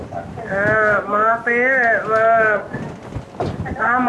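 A caller's voice over a telephone line, quieter than the studio speech, speaking a few short phrases from about a second in, its pitch wavering.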